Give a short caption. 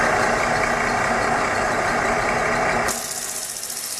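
Wood lathe running, with a hand gouge cutting a spinning wooden disc.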